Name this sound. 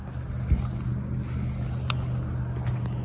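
motor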